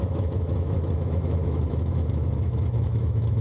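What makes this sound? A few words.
car engine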